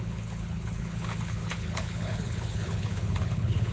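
An engine idling steadily, with a few light clicks over it.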